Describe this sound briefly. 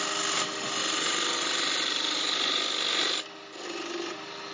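A hand-held turning tool cutting into a large glued-up wooden blank spinning on a wood lathe: a continuous scraping, rasping cut that pulses as the tool is worked along the piece.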